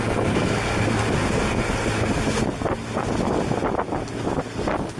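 Motorized river canoe under way: its engine running steadily with a low hum, and wind buffeting the microphone in repeated gusts.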